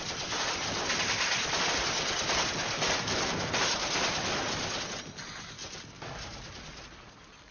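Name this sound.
paper tearing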